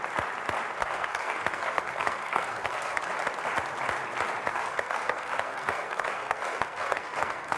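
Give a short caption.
Studio audience applauding.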